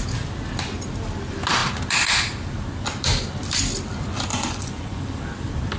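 Small screwdriver turning out the screws of a laptop's bottom cover: a handful of short clicks and scrapes, mostly in the middle.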